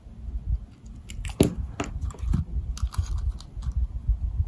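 Soft, scattered clicks and taps of fingers handling a small circuit board with its header pins and a flux syringe, with a louder click near the end.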